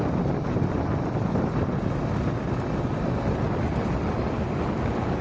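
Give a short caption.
Steady rush of wind on the microphone mixed with vehicle and road noise, riding at speed in an open vehicle.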